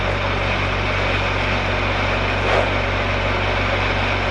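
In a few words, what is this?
background noise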